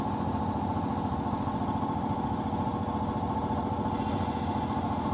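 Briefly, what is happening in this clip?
JR West 115 series electric train standing at a platform, its under-floor equipment running with a steady hum and a steady whine.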